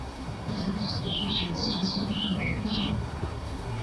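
A bird singing one short phrase of quick, mostly falling chirps, starting about a second in and lasting some two and a half seconds, over a low background rumble.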